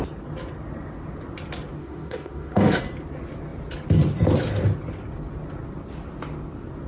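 A hard vase knocking against a windowsill as it is handled: one sharp knock about two and a half seconds in, then two more in quick succession a little over a second later, over quiet room tone.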